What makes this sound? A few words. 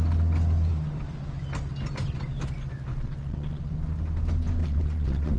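motorhome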